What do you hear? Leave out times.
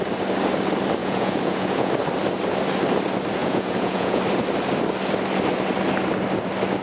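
Wind buffeting the microphone and water rushing past the bow of a moving boat, a dense steady noise over a low steady drone.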